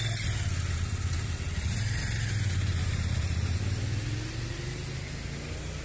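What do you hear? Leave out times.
A military vehicle's engine passing by.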